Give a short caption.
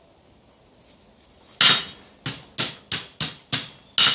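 Hand hammer striking a red-hot bar of bundled chainsaw chain on an anvil.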